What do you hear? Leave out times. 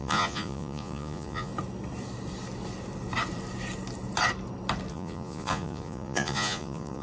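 A metal utensil stirring and scraping a thick, sticky filling in a nonstick pot, with frequent sharp clicks of metal against the pan and a soft sizzle.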